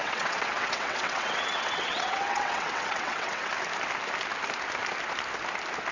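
Large theatre audience applauding steadily, with a brief whistle or whoop from someone about one and a half seconds in.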